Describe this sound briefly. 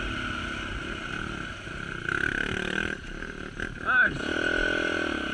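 Dirt bike engine running while riding, heard close up from the bike.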